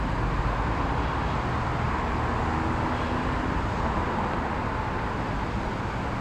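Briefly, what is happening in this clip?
Steady road traffic noise.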